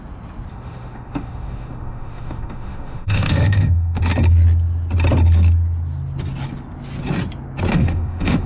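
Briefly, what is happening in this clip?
Compost being rubbed and scraped across a wire-mesh sifting screen of galvanized hardware cloth in a wooden frame, by gloved hands and a garden hoe. It comes as a run of irregular scrapes and rattles.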